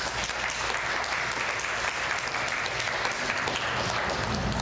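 Audience applauding in a lecture hall, a dense steady clapping that thins out near the end.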